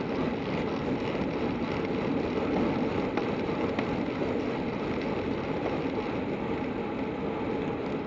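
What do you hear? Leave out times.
Steady rush of wind over the microphone of a handlebar-mounted camera on a bicycle descending at speed, with tyre noise from the road.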